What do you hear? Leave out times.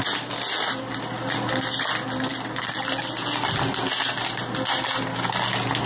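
Trading cards being handled and flipped through by hand: a run of irregular quick clicks and rustles of card stock sliding and snapping against card stock.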